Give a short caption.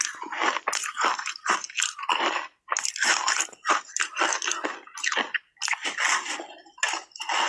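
Ice coated in matcha tea powder being bitten and chewed close to a clip-on microphone: a dense, irregular run of sharp crunches.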